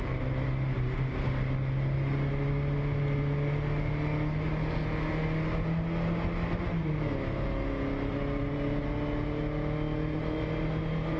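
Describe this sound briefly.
Porsche 924 race car's four-cylinder engine heard from inside the cabin, pulling under load with its pitch climbing slowly, with several sudden drops in pitch through the lap.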